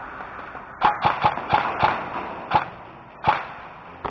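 Airsoft gun firing about eight single shots, each a sharp crack. Five come in quick succession about a second in, then three more spaced out toward the end.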